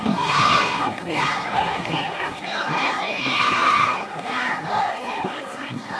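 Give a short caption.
Football crowd and sideline players shouting and cheering during a play, several raised voices yelling over one another in short repeated calls.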